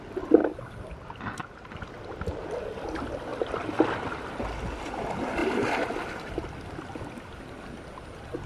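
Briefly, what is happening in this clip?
Small sea waves lapping and sloshing against shoreline rocks.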